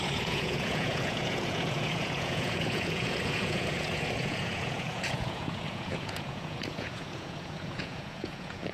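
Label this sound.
creek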